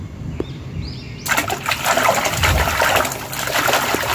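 Water sloshing and splashing in a plastic tub as a hand swishes a toy through it, picking up about one and a half seconds in.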